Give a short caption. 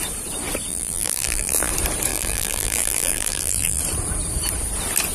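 Swamp ambience: a steady high-pitched insect chorus, with light rustling and scattered small clicks.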